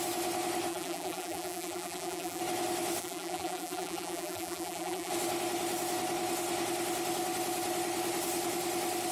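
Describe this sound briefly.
Air compressor running steadily, a loud, even motor hum with a fast chugging pulse as it feeds a paint spray gun.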